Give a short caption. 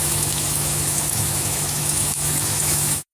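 Corn-flour-coated eggplant strips frying in a pan of hot oil, a steady crackling sizzle over a low steady hum.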